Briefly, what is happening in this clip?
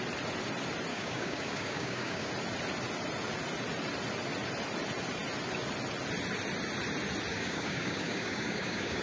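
Steady rush of a rocky river and waterfall, with no break.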